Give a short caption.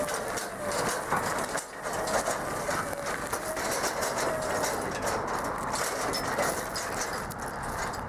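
JLG 2632E2 battery-electric scissor lift driving slowly across gravel: a faint wavering electric motor whine over the steady crunch of stones under its solid tyres.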